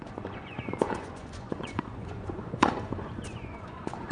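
Tennis ball strikes on a hard court: three sharp, separate hits about a second and a half apart, the loudest near the middle.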